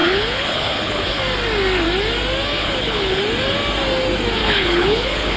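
Hand-held power tool working car bodywork, its whine rising and falling about once a second as it is pushed back and forth under changing load.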